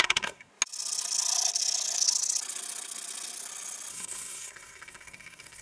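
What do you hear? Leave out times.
Wooden hatchet handle being worked by hand.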